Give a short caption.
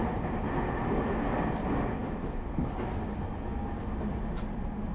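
Cabin noise of a Tobu Spacia X electric limited express train in motion: a steady rumble of running gear and wheels on rail.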